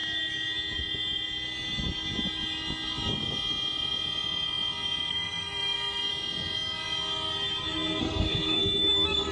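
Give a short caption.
Several vehicle horns held down together in long, steady overlapping blasts.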